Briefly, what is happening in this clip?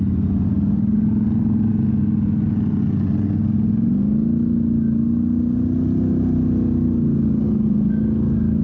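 ATV engine running under throttle through mud, its pitch rising and falling in waves as the throttle is worked.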